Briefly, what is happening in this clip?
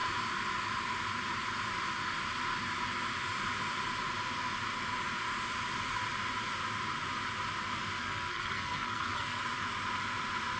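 Aircraft auxiliary power unit running steadily: a rushing hiss with a constant high whine on top.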